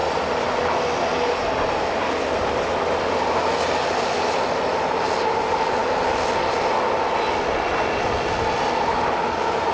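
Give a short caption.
Hydraulic crawler excavators working mud.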